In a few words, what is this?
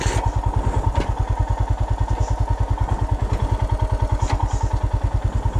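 motorcycle engine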